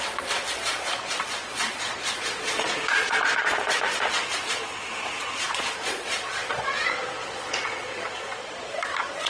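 Origami flapping bird of folded A4 paper being handled, giving a quick run of crisp paper clicks and rustles about two and a half seconds in and a few more near the end.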